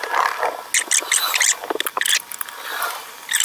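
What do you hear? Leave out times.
Light, irregular clicking and rattling of small plastic and metal chainsaw parts being handled and pushed into place by hand, in scattered clusters.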